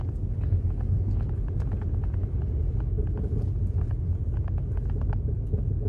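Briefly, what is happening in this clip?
Low, steady road rumble heard inside a vehicle's cabin as it drives slowly over a wet dirt road, with scattered small clicks and ticks throughout.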